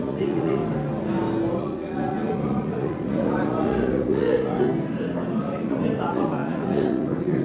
Vlašský dvůr, Dlouhá 32, 38101 Český Krumlov